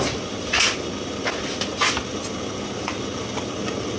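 A spoon knocking and scraping against a stainless steel mixing bowl as arrowroot powder is spooned in: a sharp knock at the start, then two short scrapes and a few faint clicks.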